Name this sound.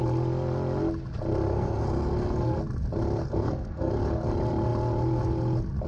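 ATV engine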